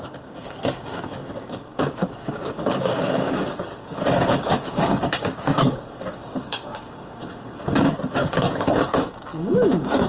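Scissors cutting open a cardboard shipping box along its top seam, then the cardboard flaps being pulled apart: irregular snips, scrapes and crackles, with a cluster of sharp clacks about seven and a half to eight and a half seconds in.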